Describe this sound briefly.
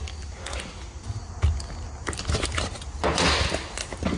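Paper mailer being torn open by hand and unpacked: repeated tearing, crinkling and rustling of the padded envelope and the paper sheets inside, with a few dull thumps as things are handled on the bench.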